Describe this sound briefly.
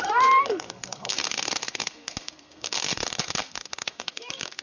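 Fireworks going off in a burning fort.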